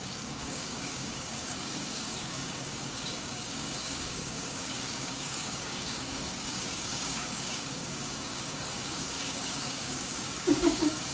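Floured halloumi chips shallow-frying in hot vegetable oil in a frying pan: a steady sizzle, with a few short knocks of a spatula against the pan about ten and a half seconds in.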